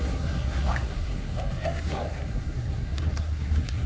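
Outdoor background: a steady low rumble with faint distant voices of people talking.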